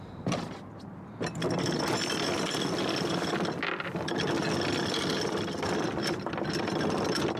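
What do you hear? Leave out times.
Anchor chain paying out through the windlass and over the bow roller.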